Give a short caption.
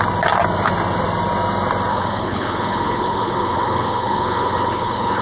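Steady low hum of a car engine idling.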